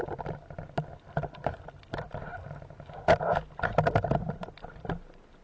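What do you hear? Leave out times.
Water sloshing and gurgling against a waterproof camera housing as a spearfisher swims and dives, muffled underwater, with many small knocks and clicks from the gear.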